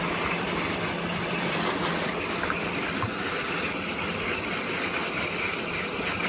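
Heat gun blowing steadily, a constant even hiss of air, with one small click a little under two and a half seconds in.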